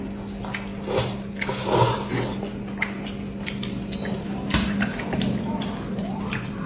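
People eating mixed noodles: slurping and chewing in short bursts, with scattered light clicks of chopsticks against the plate and bowl, over a steady hum.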